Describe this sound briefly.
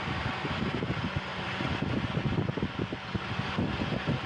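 Carbureted Mitsubishi 4G15 engine idling with the air conditioning on, its electric cooling fan running.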